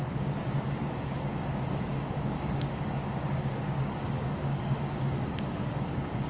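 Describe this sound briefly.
A steady low mechanical hum, like a motor running, holds at one pitch throughout. A few faint light clicks come through it.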